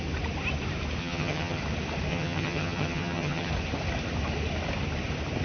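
Water churning and splashing from the hand-cranked paddle wheels of small plastic paddle boats, steady throughout, under a constant low rumble of wind on the microphone.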